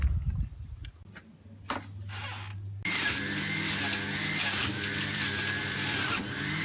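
Electric centrifugal juicer with its motor running loud and steady from about two and a half seconds in, its whine wavering down in pitch and climbing back up.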